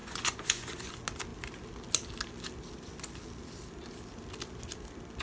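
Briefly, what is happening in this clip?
Clear plastic binder pocket pages and card sleeves crinkling as photocards are slid into them and pressed flat.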